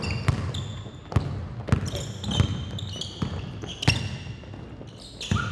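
A basketball dribbled on a hardwood gym floor, bouncing irregularly, with short high sneaker squeaks as players cut and stop.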